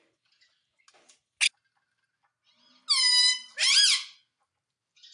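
Indian ringneck parrot giving two loud, shrill calls in quick succession, the first dropping in pitch and then holding, the second sweeping upward. A single sharp tap comes about a second before them.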